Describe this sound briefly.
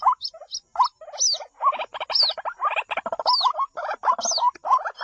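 White-breasted waterhen chicks calling for the mother bird.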